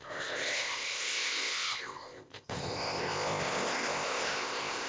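Evolution 10-inch mitre saw's motor spinning up with a rising whine, running briefly and winding down. Then the saw starts again abruptly and runs steadily, its blade cutting through a thick hardwood board.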